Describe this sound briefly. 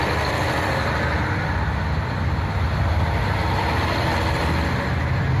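JR Hokkaido KiHa 40 diesel railcars going past close by, with their diesel engines running and their wheels on the rails.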